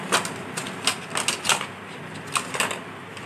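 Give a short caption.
Irregular clicks and rustles from handling a boAt Rockerz 330 Bluetooth neckband as it is pulled out of its cardboard box tray.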